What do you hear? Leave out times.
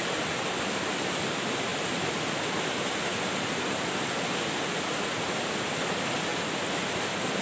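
Waterfall cascading over boulders: a steady, unbroken rush of white water.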